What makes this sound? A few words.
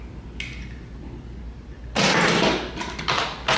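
kitchen knocks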